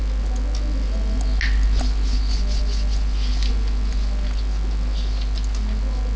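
A few computer mouse button clicks, one sharp click about one and a half seconds in and a softer one just after, over a steady low hum.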